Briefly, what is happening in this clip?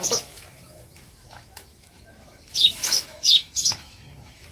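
Birds chirping in short bursts.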